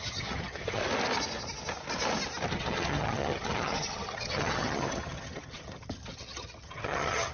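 Goats bleating, several calls one after another.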